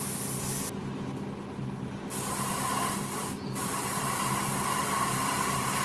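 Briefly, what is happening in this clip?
Airbrush spraying paint.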